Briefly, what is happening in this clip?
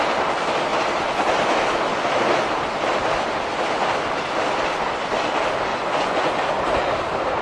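JR Freight electric container train passing close by, its long string of container wagons rolling past with the wheels clacking steadily over the rail joints. It begins with a faint high whine that dips slightly in pitch as the train draws level.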